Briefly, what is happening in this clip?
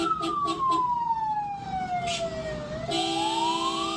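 Ambulance siren in a slow wail.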